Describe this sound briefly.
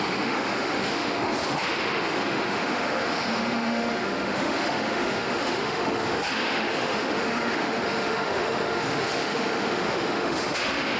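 A 2000-ton open-die forging press working a red-hot ring amid a loud, steady hiss and rumble of forge-shop machinery.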